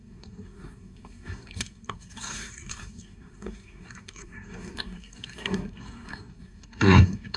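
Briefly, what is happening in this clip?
A person chewing a bite of meatball: small, quiet wet smacks and clicks of the mouth.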